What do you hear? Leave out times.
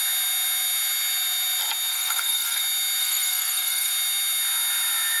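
Metal lathe running with a steady whine and a few faint clicks.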